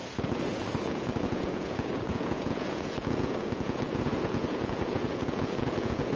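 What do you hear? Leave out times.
Aerial fireworks going off in a continuous barrage: a dense, unbroken crackle of bursts, with louder single bangs standing out now and then.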